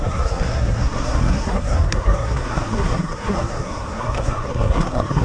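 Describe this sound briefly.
Sur-Ron X electric dirt bike riding along a dirt trail, heard from on board: wind rumbling on the microphone and tyres rolling over dirt and dry leaves, with a wavering whine and scattered knocks and rattles from the bike over bumps.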